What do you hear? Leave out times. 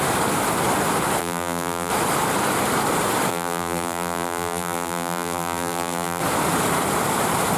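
Steady outdoor ambient noise, an even hiss with no distinct events, like wind or rushing water.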